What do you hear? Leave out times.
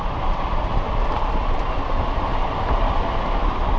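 Suzuki Jimny driving: a steady rumble of engine and tyres, with a few scattered clicks and knocks.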